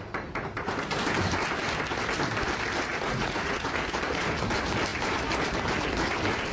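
Audience, many of them young children, applauding: a few scattered claps about half a second in, swelling into steady applause.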